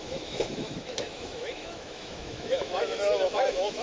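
Outdoor background hiss picked up by a police body camera, with a single sharp click a little over a second in. In the last second or so, indistinct voices start talking.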